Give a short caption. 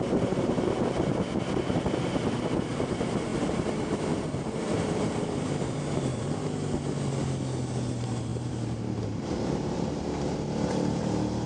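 Motorcycle engine under hard riding on a racetrack, its pitch climbing as it accelerates and dropping off between gears and corners several times.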